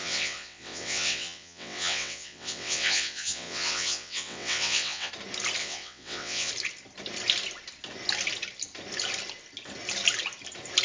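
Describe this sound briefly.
Simpson Esprit 550 washing machine agitating a load in water.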